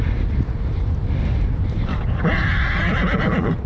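Horse galloping on grass, its hoofbeats mixed with wind buffeting the helmet microphone. About two and a half seconds in, a steady higher-pitched sound rises over it and lasts about a second and a half.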